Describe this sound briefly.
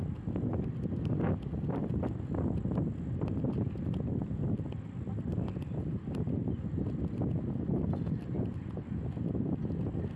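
Heavy construction machinery, most likely the crawler crane's diesel engine, running as a steady low rumble mixed with wind buffeting on the microphone.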